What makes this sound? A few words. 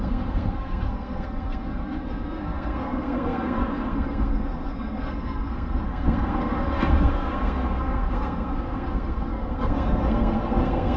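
traffic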